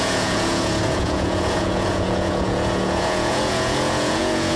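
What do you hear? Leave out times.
Dirt late model race car's V8 engine at racing speed, heard onboard: the engine note climbs.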